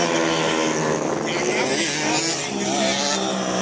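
Small-capacity racing motorcycle engines, 150 cc class, running hard on a circuit. The engine note slides down over the first second or so, then rises and falls again as a bike accelerates and backs off for the corners.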